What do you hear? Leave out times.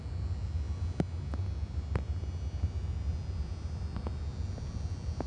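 A steady low mechanical hum, with scattered sharp clicks over it.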